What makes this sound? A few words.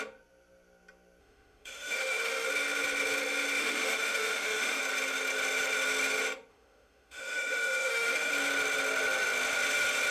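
bench grinder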